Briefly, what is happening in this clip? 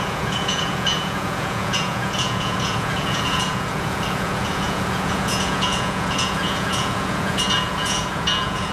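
Potato-handling machinery running steadily, with a continual irregular clatter of potatoes and stones knocking on its conveyors.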